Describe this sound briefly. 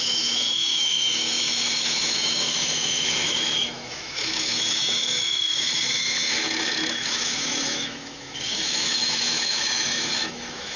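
Parting tool cutting into a wood blank spinning on a lathe, widening and deepening a recess: a steady lathe hum under the hiss of the cut, broken by four short pauses as the tool is lifted out and moved over for the next pass.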